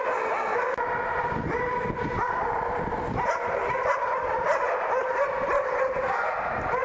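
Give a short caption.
A pack of dogs barking and yipping over one another in a continuous din.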